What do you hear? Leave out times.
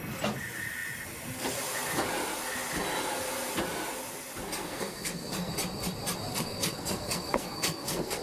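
Narrow-gauge railway wagon rolling along the track behind the steam locomotive Spreewald, its wheels rumbling and clattering on the rails.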